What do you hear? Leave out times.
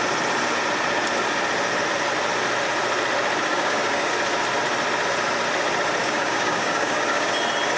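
Sightseeing flower train running steadily, its engine and running noise heard from on board a passenger carriage.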